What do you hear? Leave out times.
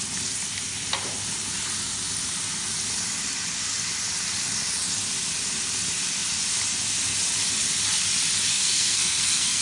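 Chopped wild bird meat sizzling steadily as it is stir-fried in a metal wok, with a few sharp clicks as it is stirred against the pan.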